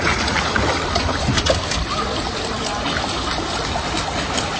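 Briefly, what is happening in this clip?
Pedal paddle boat's paddle wheel churning and splashing the water.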